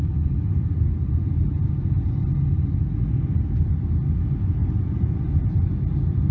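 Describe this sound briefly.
Jet airliner cabin noise during the descent to landing: a steady low rumble of the engines and the airflow over the fuselage, with a few faint steady tones above it.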